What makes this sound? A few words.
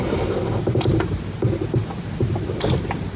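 bullfrog feeding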